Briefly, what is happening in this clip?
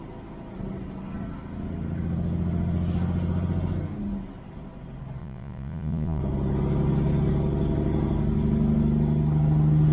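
Semi truck's diesel engine pulling under load, getting louder as it goes.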